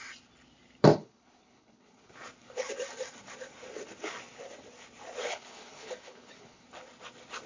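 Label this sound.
paper towel wiping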